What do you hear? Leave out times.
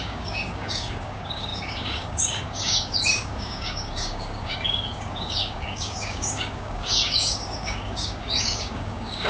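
Yellow-back Gouldian finch nestlings begging.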